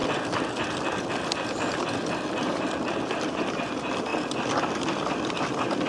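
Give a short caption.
Model steam train running past: rapid, regular steam chuffing from the locomotive's Dallee soundcard, with the wagons' wheels rattling on the track.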